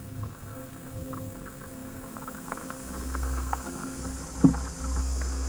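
Kayak paddling on calm water: paddle blades dipping and water lapping, with small scattered clicks. A single sharp knock comes about four and a half seconds in, and a low rumble starts about halfway.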